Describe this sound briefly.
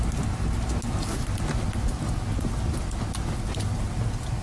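Steady low outdoor rumble with many faint scattered clicks.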